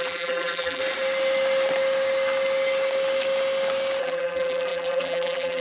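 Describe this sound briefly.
Oak&Iron Wave portable electric inflator starting up to inflate a kitesurfing kite.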